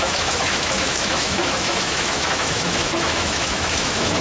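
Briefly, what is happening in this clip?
Steady rain falling.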